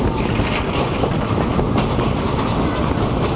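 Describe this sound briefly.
Running noise inside a passenger coach of a steam-hauled train moving at speed: a steady rumble of wheels on the rails, with scattered clicks.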